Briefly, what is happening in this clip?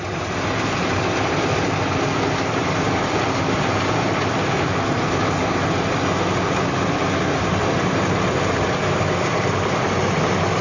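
Kubota DC70 rice combine harvester running steadily under load while cutting and threshing rice, a continuous mix of diesel engine and threshing machinery.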